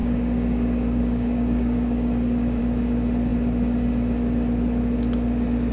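A steady low background hum with one held tone, unchanging throughout.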